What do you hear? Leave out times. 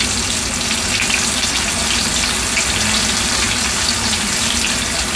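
Raw chicken strips lowered one by one into hot oil in a pan.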